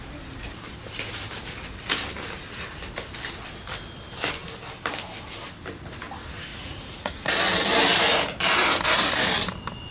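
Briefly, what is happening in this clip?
Dry palm-leaf strips rustling and scraping against each other and the woven mat as they are handled and worked. It comes in repeated scratchy bursts.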